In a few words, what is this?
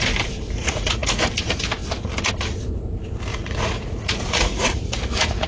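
snack bag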